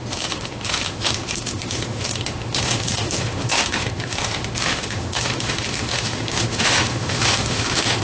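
Thin clear plastic wrapping around a stack of trivia cards crinkling as it is handled and pulled at, in many small irregular crackles.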